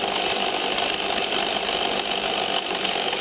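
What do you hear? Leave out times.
A Tamiya Ford F350 RC truck's electric motor and gearbox whine steadily as it drives over rough dirt, with the body and chassis rattling. The sound is picked up close-up by a camera mounted on the truck itself.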